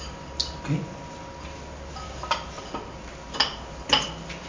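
Light clicks and knocks, about seven spread over a few seconds, from small glass wine glasses being handled and fitted into a silicone sublimation mold.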